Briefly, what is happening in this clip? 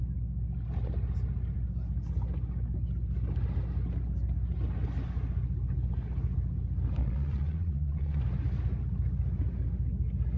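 Tour boat's engine running with a steady low hum, with passengers' voices chattering over it.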